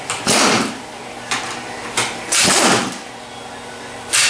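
Pneumatic impact wrench fired in short bursts, three main ones with a few short blips between, spinning out the half-inch-head bolts of a Turbo-Hydramatic 400 transmission's reverse servo cover.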